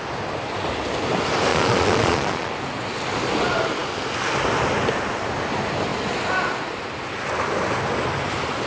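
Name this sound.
sea waves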